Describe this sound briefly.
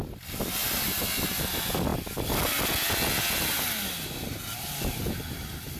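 Suzuki Bandit 600's inline-four engine running as the motorcycle rides slowly past close by.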